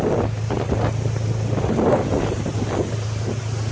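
Strong coastal wind buffeting the microphone in uneven gusts. A steady low hum runs underneath from about half a second in.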